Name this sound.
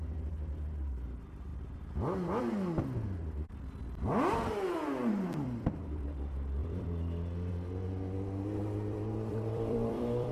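motorcycle engine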